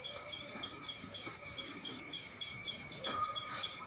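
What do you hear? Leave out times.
Night chorus of crickets: a steady high trill, with another insect chirping in a fast, even pulse beneath it.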